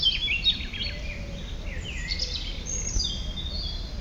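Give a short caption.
Small birds singing and chirping, many quick high notes throughout.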